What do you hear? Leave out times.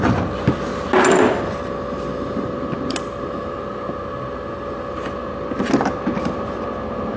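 Scattered clicks and knocks of an iPhone and small hand tools being handled and set down on a workbench.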